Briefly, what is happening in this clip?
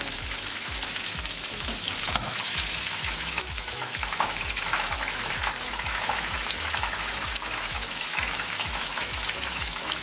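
Hot oil sizzling and bubbling steadily around batter-coated chicken wings deep-frying in a pan, the wings golden and done, with a few sharp clicks of metal tongs as pieces are lifted out of the oil.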